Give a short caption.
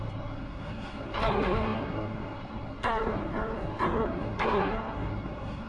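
A long leaning pole scraping and knocking as a person climbs it.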